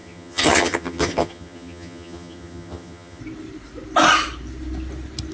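Pencils being handled on a desk: a quick cluster of clicks and clatters about half a second in, then a brief swish a little after three and a half seconds in.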